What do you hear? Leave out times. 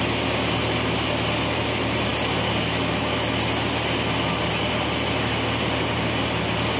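Fortified rice kernel making machinery running: the extruders and the motors of the line give a steady, loud machine hum with a broad hiss over it.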